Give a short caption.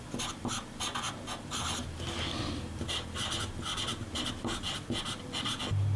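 Pencil scratching on paper as cursive letters are written, in quick runs of short strokes with brief pauses between them.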